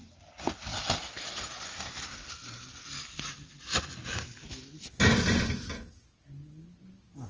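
Plastic grocery bags rustling and crinkling as bagged fruit is handled, with a few sharp knocks, and a louder rustling burst about five seconds in.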